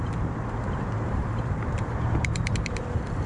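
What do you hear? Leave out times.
Riding noise from a bicycle and its rider's chest-mounted camera: wind and tyre noise, with a steady low hum that slowly drops in pitch.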